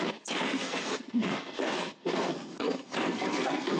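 A large plastic bag rustling and scraping as it is pushed down into a plastic recycling bin, in short irregular spells of crinkling with brief pauses between them.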